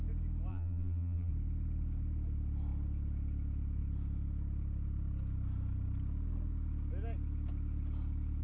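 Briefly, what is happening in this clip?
Turbocharged 2.34-litre Duratec four-cylinder of a Mazda RX-8 running at low speed, a steady low drone heard from inside the car as it creeps along.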